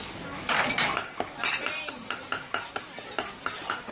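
Cleaver chopping grilled meat on a cutting board: a run of sharp chops, about four a second, each with a brief metallic ring, starting about a second in.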